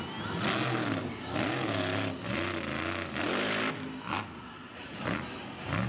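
A mega truck's engine revving hard, its pitch rising and falling about once a second, with a loud rush of spinning mud tyres that surges with the revs.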